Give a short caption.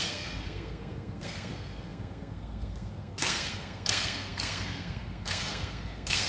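Air pistols firing on a 10 m range.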